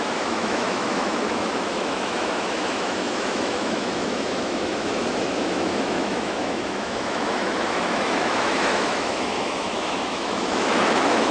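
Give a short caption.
Surf washing onto a sandy beach.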